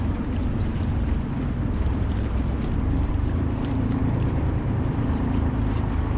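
A bangka's engine running steadily while the boat is under way, with wind rushing on the microphone and water noise.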